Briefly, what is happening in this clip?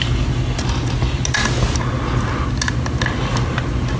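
A few small clicks and light clatter of metal lock picks and a key being handled and set down.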